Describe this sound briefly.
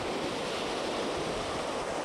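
Ocean surf breaking and washing up the beach as a steady rush of noise, with wind buffeting the microphone.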